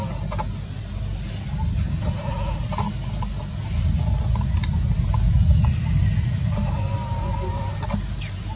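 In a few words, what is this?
baby monkey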